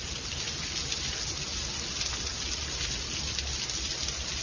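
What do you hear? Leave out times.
Rainstorm: steady rain falling, an even hiss with a dense patter of drops on surfaces and a faint low rumble underneath.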